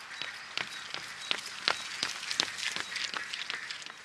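Even, regular footfalls, a little under three a second, like a person running, over a light hiss.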